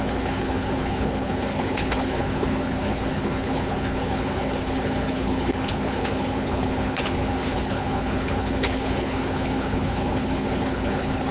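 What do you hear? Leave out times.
Steady hum of a running 486 desktop computer with its case open, its fans and drives giving a few fixed tones.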